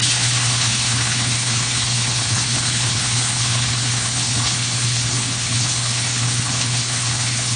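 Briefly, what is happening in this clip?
Beef steaks sizzling as they fry in a nonstick pan, a steady hiss.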